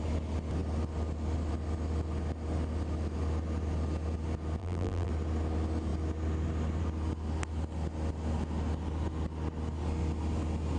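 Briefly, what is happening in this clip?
Cessna 172 Skyhawk's piston engine and propeller droning steadily in flight, heard from inside the cabin: a strong low hum with a few steady tones above it.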